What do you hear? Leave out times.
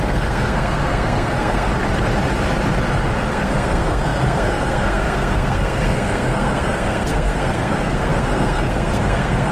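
Steady road noise from inside a moving car, mostly low rumble from the tyres and engine at cruising speed.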